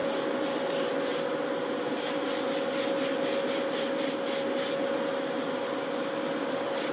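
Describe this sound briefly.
Aerosol spray-paint can hissing in clusters of short, rapid bursts as a final colour coat goes on. Under it runs the steady whir and hum of a hobby spray booth's exhaust fan.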